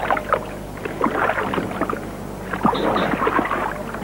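Red deer stag wallowing in a shallow pool, with irregular splashing and sloshing of water as it lies down and rolls.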